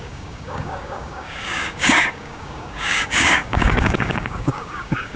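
A man blowing air at a dog's face: two breathy puffs, then a quick fluttering blow like a lip trill, followed by a few short sharp clicks near the end.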